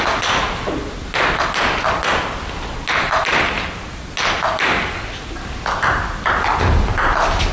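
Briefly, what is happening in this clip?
Table tennis rally: the celluloid ball clicking off the rubber bats and the table in quick, irregular succession, each click ringing briefly in the hall.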